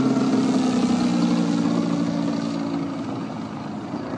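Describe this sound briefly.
Single-cylinder two-stroke petrol engine (DLE55) of a Sebart Su-29 radio-controlled aerobatic plane in flight, a steady drone heard from the ground.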